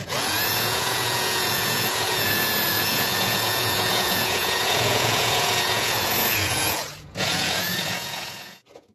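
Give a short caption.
Handheld rotary tool with an abrasive stone bit grinding a wooden knife handle, a high whine that wavers in pitch. It comes in several stretches, broken by short gaps.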